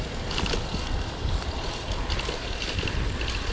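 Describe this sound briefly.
City street ambience on a walking camera: wind rumbling on the microphone over the steady noise of traffic.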